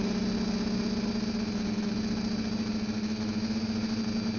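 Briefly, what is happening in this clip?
FPV quadcopter's brushless motors and propellers, heard from its onboard camera.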